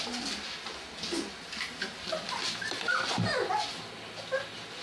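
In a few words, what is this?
puppy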